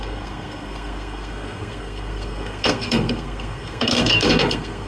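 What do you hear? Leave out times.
Toaster oven's mechanical wind-up timer ticking steadily as it counts down.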